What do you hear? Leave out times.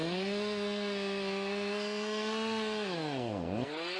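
Stihl two-stroke chainsaw cutting into the trunk of a dead spruce at high revs, its pitch sagging and recovering as the chain bites into the wood.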